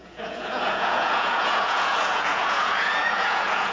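An audience in a hall laughing together, starting about half a second in and holding steady.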